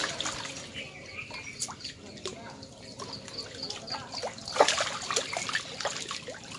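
Shallow water splashing, trickling and dripping as fish are handled and flap in a fishing net, with scattered sharp slaps. The splashing grows louder and busier about four and a half seconds in.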